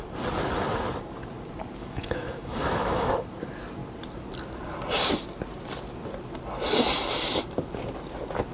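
A person slurping Peyang yakisoba instant noodles off chopsticks in several long sucking draws, the loudest about seven seconds in, with wet chewing between.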